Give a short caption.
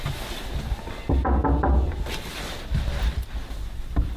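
Knocking on a wooden apartment door, a quick run of about four raps.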